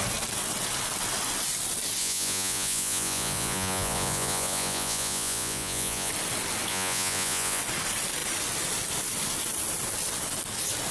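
Bacon sizzling and crackling in a frying pan over a portable gas canister stove, with a few sharper pops spread through.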